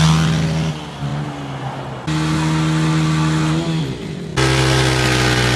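Honda CRF150F dirt bike's single-cylinder four-stroke engine revving hard. At the start it is loudest as it goes by in a wheelie and then falls away. After two abrupt cuts it is held at steady high revs while the rear tyre spins in a smoky burnout, with a hiss over the engine in the last part.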